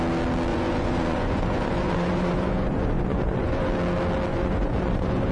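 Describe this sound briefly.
Open-wheel single-seater racing car's engine running hard, heard onboard.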